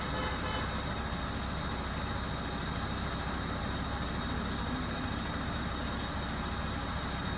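HOWO 8x4 wrecker truck's 336 hp diesel engine idling steadily.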